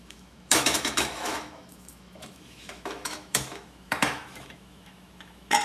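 Stainless steel pressure cooker set down on a gas stove's pan support, with a loud metal clatter about half a second in, then several lighter clanks as its lid is taken off and put aside.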